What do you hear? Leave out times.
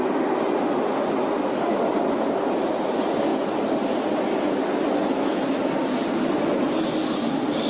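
Subway train pulling into an underground station and slowing: a loud, steady rumble of the cars running past the platform.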